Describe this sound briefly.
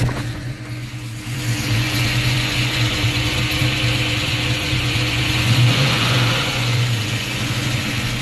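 Car engine running at idle under the open hood, unsteady.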